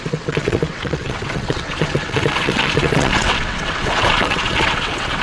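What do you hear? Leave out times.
Footsteps walking steadily along a path, a quick regular run of steps.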